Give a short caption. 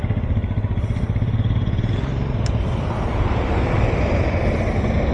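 Royal Enfield Meteor 350 single-cylinder engine running while riding, with wind and road noise.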